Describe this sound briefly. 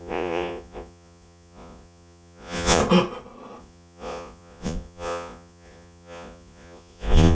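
Scattered knocks and thumps against a door in a small room.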